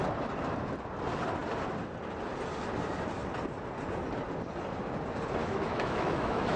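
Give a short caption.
Freight train cars rolling steadily past, a continuous rumble and rattle of steel wheels on the rails.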